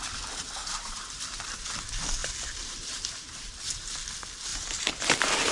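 Dry leaves and dead grass crackling and rustling under a walker's feet and against clothing, scattered and light at first, then much louder from about five seconds in as the brush is pushed through.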